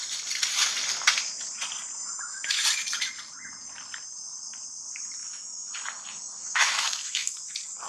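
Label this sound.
insects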